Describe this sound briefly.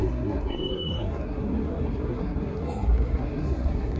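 Scania K230UB diesel bus heard from inside the saloon.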